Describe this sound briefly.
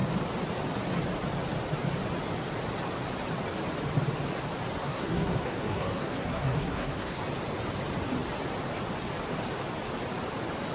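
Steady rain falling, a constant hiss.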